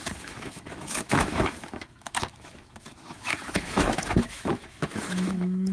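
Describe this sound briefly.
Cardboard box flaps and plastic-bagged cameras and cables being handled during unboxing: irregular rustling, crinkling and light knocks of cardboard.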